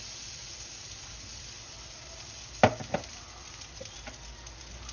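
Pancake batter sizzling steadily in a hot stainless steel frying pan, with two sharp clicks about three seconds in.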